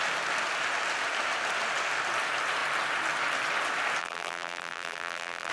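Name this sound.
applause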